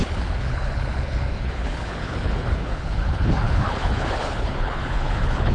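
Wind buffeting the microphone and waves washing, over a low steady engine hum. The heavy wind noise drops suddenly just after the start.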